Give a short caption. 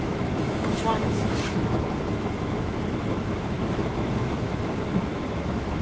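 Cabin sound of a 2010 NABI 416.15 transit bus standing still, its Cummins ISL9 inline-six diesel idling with a steady low rumble.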